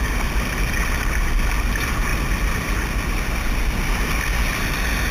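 Steady rush and splash of river water around a canoe being paddled through choppy current, with a low wind rumble on the microphone.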